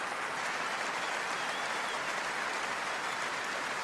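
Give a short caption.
A large concert audience applauding steadily.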